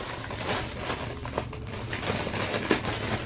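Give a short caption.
Packaging crinkling and rustling as a small box is opened and its contents unwrapped by hand, in irregular bursts.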